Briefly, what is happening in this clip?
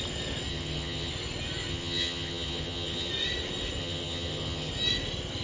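Night insects trilling steadily in one high, unbroken note.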